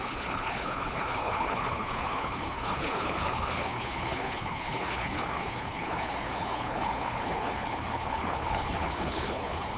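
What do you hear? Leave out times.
Electric passenger train running along an elevated track, heard from inside the carriage: a steady rumble of wheels and motors.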